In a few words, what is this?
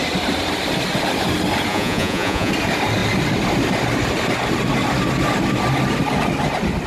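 subway train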